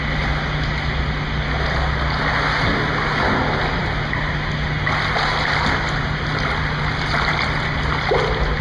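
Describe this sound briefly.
Swimming-pool water splashing and sloshing continuously as a person wades and swims through it, swelling louder several times.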